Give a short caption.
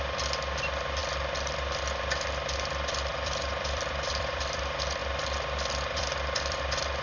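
Running film projector.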